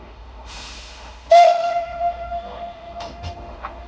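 Steam locomotive whistle: a short hiss of steam, then a sudden loud blast on one steady pitch that quickly drops back and holds on more softly. A few sharp clicks near the end.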